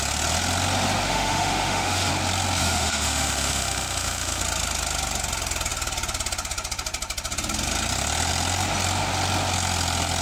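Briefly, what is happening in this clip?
Farmtrac tractor's diesel engine running under heavy load as it hauls a loaded sugarcane trolley.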